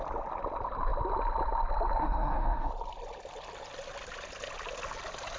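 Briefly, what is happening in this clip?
Spring water dripping and trickling from a mossy rock wall and splashing into a pool and into a bottle held under the drops, with a few dull knocks from handling.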